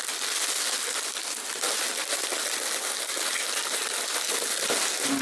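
A plastic bag crinkling as loose shredded bedding is shaken out of it into a plastic case, a continuous dense rustle of fine crackles.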